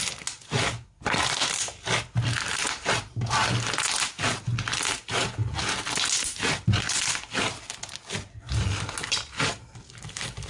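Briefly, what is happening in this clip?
Hands squeezing, poking and pressing crunchy slime studded with small beads, giving rapid, dense crackles and pops.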